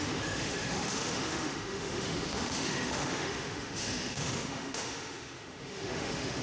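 Boxing-gloved punches smacking into focus mitts, several sharp hits at irregular intervals over steady background noise.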